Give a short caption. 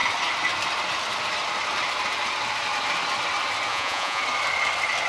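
OO gauge model trains running round the layout: a steady clatter of wheels on the track with motor whine.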